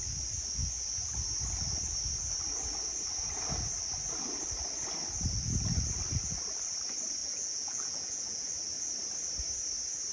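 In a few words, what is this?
insects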